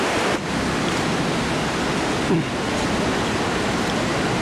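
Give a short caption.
Steady, loud rush of the flooded Koshi River pouring through the opened gates of the Koshi Barrage.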